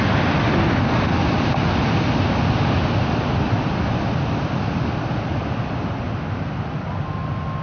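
Steady rushing noise of wind and distant breaking ocean surf, slowly easing off. Near the end a faint, steady high tone is held for about two seconds.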